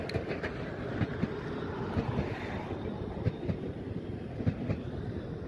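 Narrow-gauge diesel locomotive and its short train of wagons running past close by, the engine running under a string of wheel clicks over the rail joints.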